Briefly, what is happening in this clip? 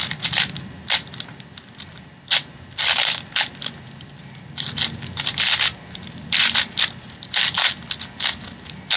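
Plastic clacking of a 6x6 speedcube's layers being turned fast by hand, in quick runs of many clicks broken by brief pauses.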